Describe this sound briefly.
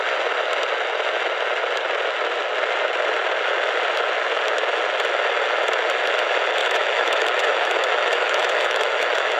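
Steady static hiss from a Midland emergency radio's speaker tuned to AM 1020, with the station's signal too weak to be heard through the noise.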